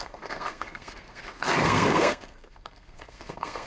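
Padded kraft paper cushion mailer rustling and crinkling as it is handled, with one loud crackling rustle lasting under a second about one and a half seconds in, among faint paper clicks.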